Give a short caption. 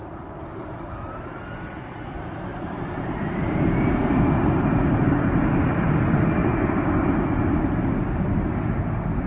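Airbus A319-111's twin CFM56-5B turbofan engines spooling up to takeoff thrust.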